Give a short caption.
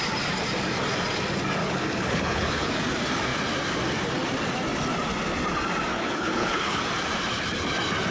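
A train passing close by.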